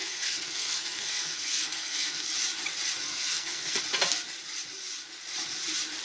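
Coffee beans tumbling and crackling inside a hand-cranked metal drum roaster over a wood-fired stove. The rattle and hiss is steady and dense, then fades near the end.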